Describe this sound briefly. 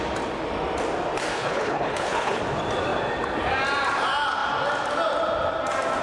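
Overlapping chatter of many people in a large sports hall, with frequent sharp cracks of badminton rackets striking shuttlecocks on the surrounding courts, coming at irregular intervals.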